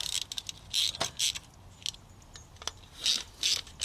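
Socket ratchet clicking in short, irregular strokes while running the rear sprocket nuts down onto their studs until they seat.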